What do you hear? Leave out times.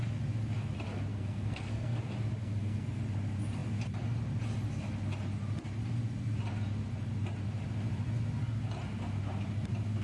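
Cat 6090 hydraulic mining excavator running under load as it digs and loads, its engine giving a loud, steady low drone.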